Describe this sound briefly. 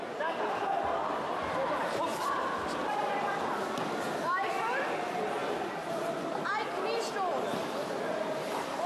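Indistinct voices of many people talking at once in a large hall, a steady chatter with no one voice standing out.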